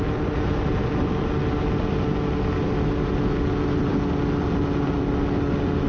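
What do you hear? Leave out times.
Hawk ultralight aircraft's engine and propeller running steadily in flight under a heavy rush of wind noise.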